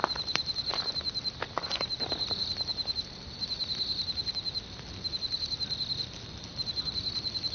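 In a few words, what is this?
campfire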